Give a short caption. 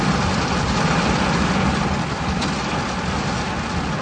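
Rain falling on a car's windshield and roof, heard from inside the cabin as a steady, even hiss with a low rumble underneath.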